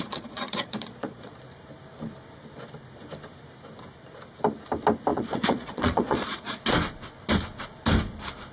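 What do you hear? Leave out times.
Irregular taps, knocks and clicks of hand work on a cabinet being fitted, handled and worked at with a hand screwdriver to mark its screw holes.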